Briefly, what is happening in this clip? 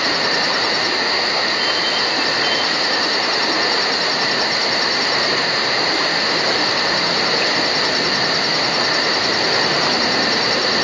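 Insect chorus.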